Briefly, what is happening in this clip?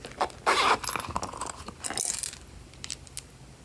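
A single sharp click as a plastic glue-stick cap is pulled off.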